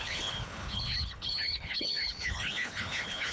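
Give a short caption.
A flock of gulls calling.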